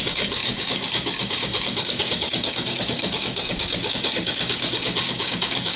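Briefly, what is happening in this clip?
Homemade tin-can Stirling engine running on a tealight's heat, its flywheel spinning and its moving parts keeping up a rapid, steady mechanical clatter.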